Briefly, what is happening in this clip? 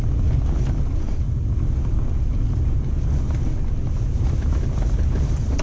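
Steady low rumble of a vehicle driving along a sandy dirt track, with a few light knocks from the rough ground.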